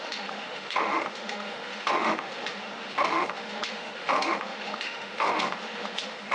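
Metal shaper cutting gear teeth: the ram strokes about once a second, and each cutting stroke scrapes the form tool, ground to the tooth profile, through the bull gear blank. A steady motor hum runs underneath.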